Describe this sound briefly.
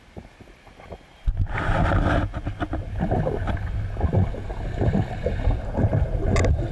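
Underwater sound picked up through a GoPro's waterproof housing.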